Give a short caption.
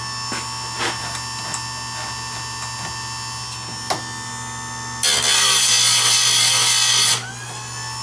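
Electric chainsaw chain sharpener.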